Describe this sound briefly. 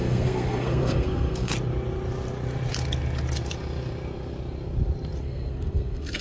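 A vehicle passes on the road.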